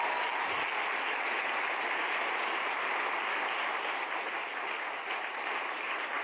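Large seated audience applauding, a dense, steady clapping that eases off slightly toward the end.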